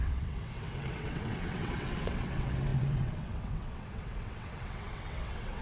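Car engine running with steady road and traffic noise. A louder low rumble at the start dies away within the first second.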